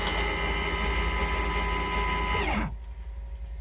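14-inch electric linear actuator motor whining steadily as it drives the sliding chicken door closed. A little under three seconds in, its pitch drops and it cuts off as the actuator reaches the end of its travel, where its limit switch stops it.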